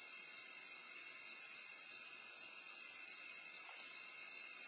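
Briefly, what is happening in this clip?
Night insect chorus: a steady, continuous high-pitched drone of many insects.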